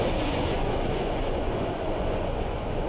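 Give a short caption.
Steady, loud rush of wind buffeting an action camera's microphone in tandem paragliding flight.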